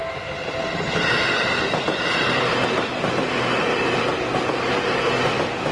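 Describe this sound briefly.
Seibu Railway electric commuter train passing close by over a level crossing, wheels clacking over the rail joints.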